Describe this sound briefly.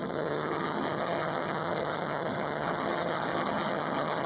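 Volvo 245 engine running with the hood open during a Seafoam intake-cleaning treatment, a steady churning run, like a big old washing machine.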